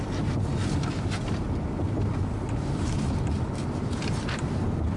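Road and engine noise inside a moving car's cabin: a steady low rumble with a few faint ticks.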